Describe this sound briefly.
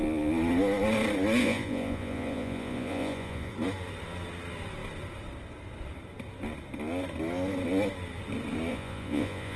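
KTM 300 XC two-stroke dirt bike engine running under way on a dirt trail.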